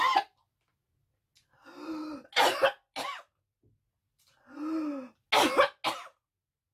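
A woman in a coughing fit: five hard coughs, mostly in pairs, with three rasping, gasping breaths drawn in between them.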